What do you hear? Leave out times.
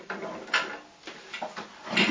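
Metal track-saw guide rail being handled and laid onto a plywood dog-hole bench top against its track dogs: a string of knocks and clatters.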